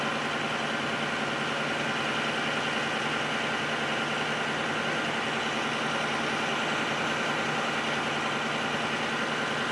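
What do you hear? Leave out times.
A machine running steadily, with an even engine-like drone and hum that does not change.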